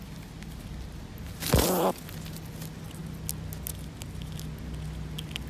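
A single sharp knock about one and a half seconds in, ringing briefly, followed by faint scattered light clicks.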